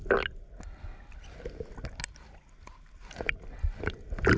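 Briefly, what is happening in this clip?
Water gurgling and sloshing around a submerged camera in its waterproof housing, with irregular sharp clicks and knocks throughout.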